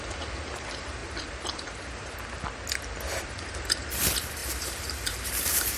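Close-miked chewing of a mouthful of beef tendon and fatty beef, with scattered wet mouth clicks and smacks over a steady low hum.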